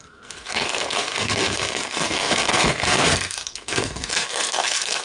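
Packaging crinkling and rustling as an item is unwrapped by hand, in irregular bursts that are loudest about three seconds in.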